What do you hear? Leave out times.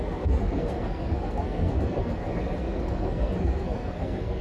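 GO Transit commuter train running along the track, heard from on board: a steady low rumble with a few louder knocks from the wheels over the rails.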